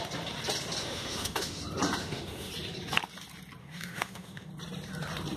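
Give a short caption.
Leafy twigs and branches rustling, cracking and snapping as hands pull and break them away from the well's opening, a string of irregular clicks and crackles.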